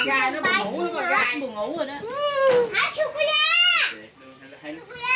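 Young children's voices chattering and calling out, with a long high-pitched cry that breaks off about three and a half seconds in.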